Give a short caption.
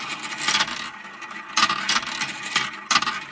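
Plastic balls rolling and clattering through a Kumikumi Slope plastic marble run: a steady stream of clicks, rattles and small knocks as they run down chutes, circle the funnel dishes and drop through the tube pieces.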